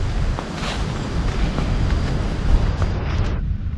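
Footsteps walking on a dirt footpath, a few soft steps over a low wind rumble on the microphone.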